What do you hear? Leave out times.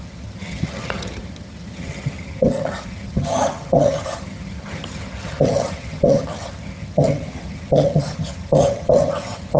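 Dry-erase marker writing on a whiteboard: a run of short, irregular strokes and taps as equations are written out, a few of them louder.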